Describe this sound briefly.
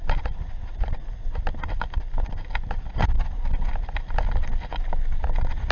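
Mountain bike rolling fast down a loose gravel road, with constant rattling and clatter from the bike and stones and heavy wind rumble on the bike-mounted camera's microphone.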